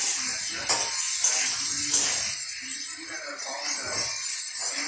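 Potato chunks frying in hot oil in a metal kadai, sizzling steadily while a metal spatula stirs and scrapes them, with a few sharp clinks of the spatula against the pan.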